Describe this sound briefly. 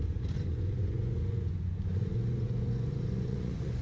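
Quad (ATV) engines idling steadily.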